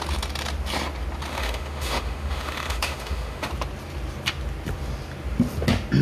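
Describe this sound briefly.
Scissors snipping paper: a string of short cuts and paper rasps.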